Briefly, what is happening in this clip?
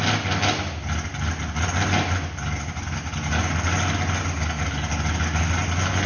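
1965 Mustang GT350R tribute race car's V8 engine on a cold start.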